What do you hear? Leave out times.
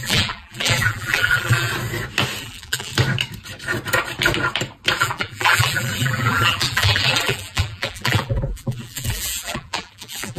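A pencil pressed hard and rubbed along the fold of a folded paper plate to crease it: scraping strokes of the pencil over the paper, with irregular clicks and taps.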